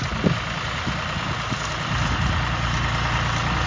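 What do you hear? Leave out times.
John Deere tractor engine running steadily as the tractor pulls a planter across the field, a low even drone.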